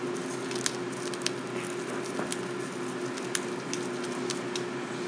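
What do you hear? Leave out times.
A cockatiel eating from a spray of millet.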